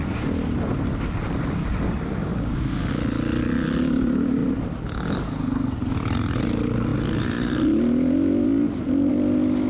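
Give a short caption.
Motocross dirt bike engine under hard throttle at speed, its revs climbing and dropping again and again, with wind rushing over the microphone.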